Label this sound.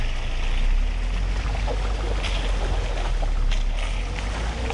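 pickup truck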